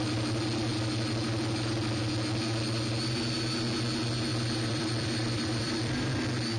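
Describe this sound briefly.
Electric motors and propellers of a multirotor drone, heard through a camera carried on it: a loud, steady hum with a high whine.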